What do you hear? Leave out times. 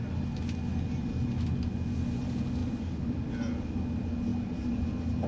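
Inside an ICE 1 high-speed train passenger car running at speed: a steady, loud low rumble of wheels and running gear, with a faint steady high whine and occasional faint ticks.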